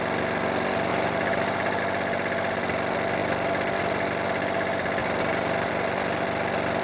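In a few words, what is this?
lawn mower engine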